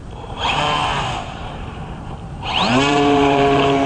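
Electric brushless motor and propeller of a Durafly Tundra RC floatplane: a short burst of throttle about half a second in, then a whine rising in pitch from near three seconds and holding steady at full throttle for the takeoff run across the water.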